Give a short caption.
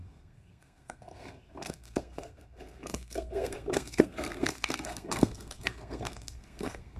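A parcel's packing tape and plastic wrap being cut with scissors and torn open, with crackling and crinkling of the plastic.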